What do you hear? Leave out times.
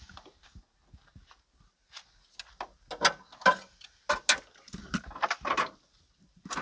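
Handling noise: irregular knocks, clicks and crunching as the camera is moved about and set down on sandy dirt.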